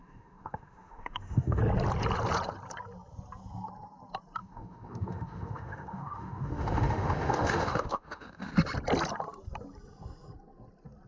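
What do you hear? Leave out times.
Scuba regulator exhaust bubbling underwater as the diver filming breathes out.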